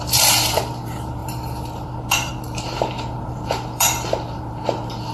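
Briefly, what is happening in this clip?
Spoons clinking and scraping on ceramic bowls and plates during a meal: scattered sharp taps.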